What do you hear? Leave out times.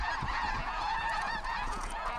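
A large flock of snow geese calling overhead: a dense, continuous chorus of honking from hundreds of birds.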